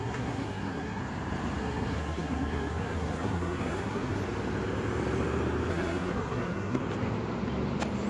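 Police SUV pulling away from the curb and driving off: steady engine hum and tyre noise, with a faint rising whine as it accelerates.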